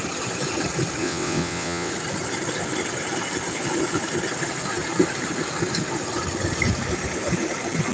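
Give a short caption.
Steady rush of water pouring from an outlet into a muddy canal, with a couple of faint clicks.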